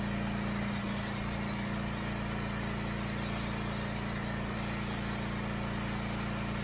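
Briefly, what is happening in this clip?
Gas-engine 4000 PSI pressure washer running steadily with a low hum, its spray hissing against the combine's sheet metal.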